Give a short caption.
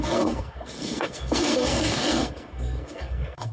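A marker tip scraping across plywood as a circle is drawn with a PVC-pipe compass jig, with occasional clicks from the pipe fittings.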